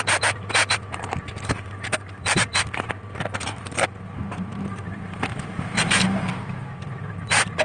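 Pen scratching on paper in short strokes: a quick run of about five at the start, then single strokes scattered through, one longer stroke a little past the middle and two more near the end.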